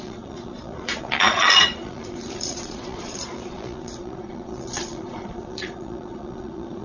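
A small plate set down on a tiled countertop with a brief clatter in two quick knocks about a second in, followed by a few faint clicks over a low steady hum.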